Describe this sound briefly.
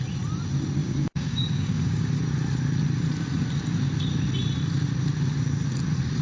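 Steady low rumble of outdoor background noise.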